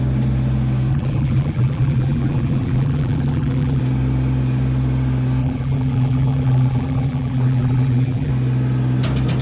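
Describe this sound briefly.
Kubota LX2610 compact tractor's three-cylinder diesel running steadily at working revs as the front-loader bucket tips out a load of gravel.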